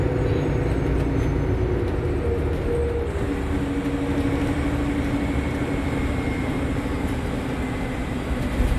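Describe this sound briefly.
Cabin sound of a 2022 Nova Bus LFS HEV hybrid-electric city bus under way: a steady low rumble of drivetrain and road.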